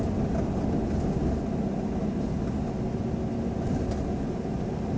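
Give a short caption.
Steady road noise inside a moving car's cabin: the engine and tyres make a constant drone with a low steady hum underneath.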